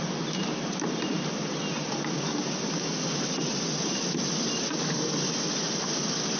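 Honeybees buzzing steadily around an open hive, with a handful of light clicks and knocks scattered through. A high, steady hiss joins about halfway in.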